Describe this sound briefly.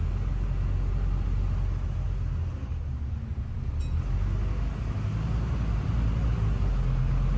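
Scania N270UD OmniDekka double-decker bus's five-cylinder diesel engine and road noise, heard from the upper deck as the bus drives along: a steady low rumble under a wash of tyre and body noise.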